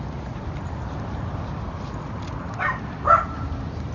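A dog gives two quick, high yips close together about three seconds in, over a steady low background rumble.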